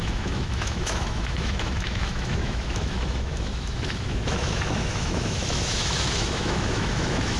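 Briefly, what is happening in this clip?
Wind buffeting the microphone of a bike-mounted camera, over the rumble of gravel-bike tyres rolling on loose gravel, with scattered sharp clicks of stones and bike parts.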